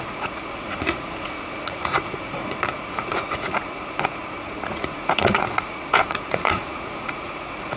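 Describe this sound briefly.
Hard 3D-printed plastic parts of a miniature table saw being handled and fitted together, with scattered clicks and taps.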